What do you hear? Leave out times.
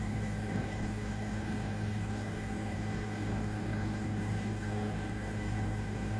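Helicopter in flight heard from inside the cabin: a steady low rotor and engine drone with constant high whining tones above it, unchanging throughout.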